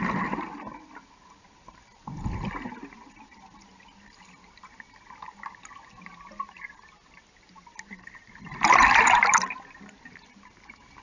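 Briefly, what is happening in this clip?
Underwater gurgling of gas bubbles from a diver's breathing gear, coming in about five short bursts.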